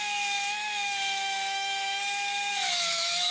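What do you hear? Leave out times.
Dremel rotary tool grinding out a gauge hole in an aluminium panel.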